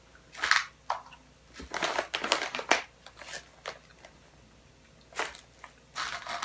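Irregular crinkling and crunching bursts from a jelly bean bag being rummaged close to the microphone as the next bean is picked out. A cluster of bursts comes about one and a half to three and a half seconds in, and another near the end.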